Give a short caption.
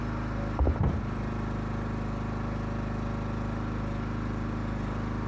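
Huskee 35-ton gas log splitter's engine running steadily.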